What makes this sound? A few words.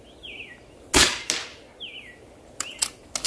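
air rifle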